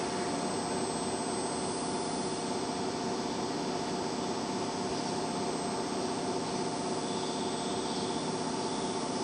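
JR East 701 series electric train standing stopped at the platform, its onboard equipment giving off a steady hum with a few constant whining tones.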